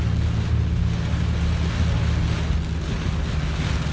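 Heavy rain falling on a car's roof and windshield, heard from inside the cabin, with the car's steady low rumble underneath.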